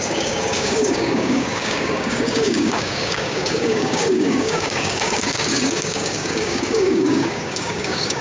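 Domestic pigeons cooing, short low coos repeated about once a second.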